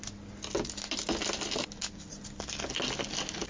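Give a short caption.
Blocks of gym chalk, plain and dyed, broken and crumbled between fingers into powder.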